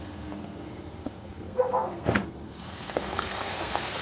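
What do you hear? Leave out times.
Puris deep-frying in hot oil in a small steel kadai: a steady sizzle that swells and eases, with light clinks of a steel spoon against the pan.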